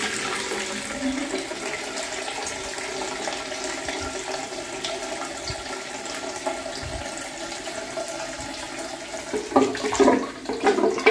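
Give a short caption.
Flushometer-valve toilet flushing.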